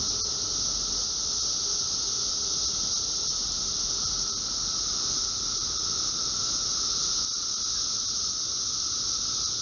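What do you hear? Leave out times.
Chorus of Brood X periodical cicadas: a loud, steady, high-pitched drone with a fainter, lower steady tone beneath it.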